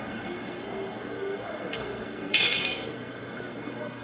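Metal cookware clattering: one sharp, loud clink of pots or a lid about two and a half seconds in, with a few lighter clicks before it.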